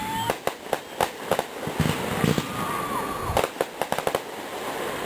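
Aerial fireworks shells bursting overhead: a string of sharp bangs that come in quick clusters, several close together, with short gaps between the clusters.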